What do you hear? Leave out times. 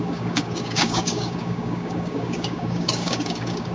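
Foil and paper burger wrapper rustling and crinkling as it is peeled open by hand, with several sharp crackles scattered through, over a steady low hum.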